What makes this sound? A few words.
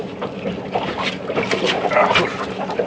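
water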